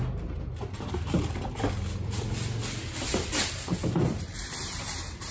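Aluminium foil crinkling and rustling in irregular bursts as it is pressed over a roasting tray, with a sharper, louder crackle about four seconds in as a sheet is pulled off the roll.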